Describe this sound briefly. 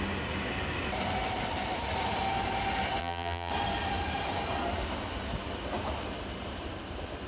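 E7/W7-series Shinkansen train running past on the rails with a steady rumble.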